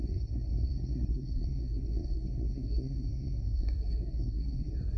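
Pickup truck engine idling, a steady low rumble heard inside the cab, with a faint steady high-pitched tone over it.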